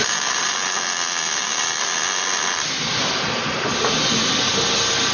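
MIG welder laying a tack weld on a truss being fitted to a steel front axle: a loud, even hiss that starts suddenly just under half a second in and cuts off about two and a half seconds later. A fainter steady noise runs underneath.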